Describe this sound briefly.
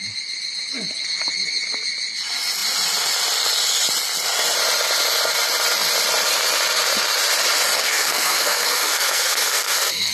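Slices of beef sizzling on an electric hot plate: a steady hiss that grows louder and eases in stretches.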